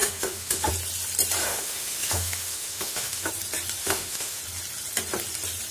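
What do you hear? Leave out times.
Chopped onion, garlic, ginger and green chilli frying in mustard oil in a kadai, sizzling steadily, while a spatula stirs and scrapes through them against the pan in frequent short strokes.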